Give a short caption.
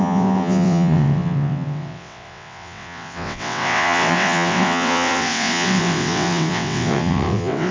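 Rally cars driven flat out on special stages, one after another: the engines rev hard, their pitch climbing and falling again and again as the drivers shift and lift, with loud tyre and road noise as each car passes close by.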